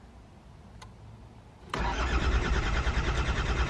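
Toyota Hilux Surf's 2L-TE turbodiesel cranking on the starter from about two seconds in, after a quiet pause with a faint click, in an even fast rhythm. It is fuelled with a near 50-50 blend of filtered waste engine oil and diesel.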